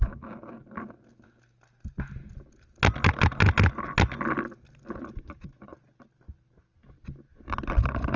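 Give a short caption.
Paintball marker firing close to the microphone: single shots and several fast strings of shots. Between them, loud scraping and rustling of the player moving and crouching.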